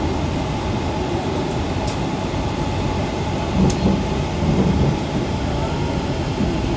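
Steady low rumble of a vehicle interior, with a few faint clicks and knocks.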